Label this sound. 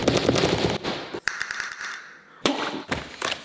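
impacts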